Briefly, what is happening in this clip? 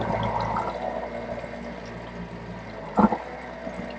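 Fresh water spraying from a hand shower into a marine toilet bowl, rinsing out the bowl and its line, getting gradually quieter.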